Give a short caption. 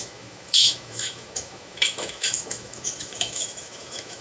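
Plastic parts of a bathroom exhaust fan clicking and tapping as it is taken apart by hand, with a screwdriver working inside the plastic housing: sharp, irregular clicks and knocks.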